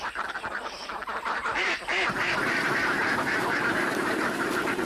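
A flock of ducks quacking, many calls overlapping, growing denser about two seconds in.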